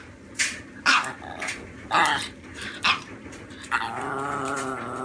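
A small Chihuahua-type dog yapping aggressively at another dog, about seven short, sharp barks, then a steady growl from about four seconds in.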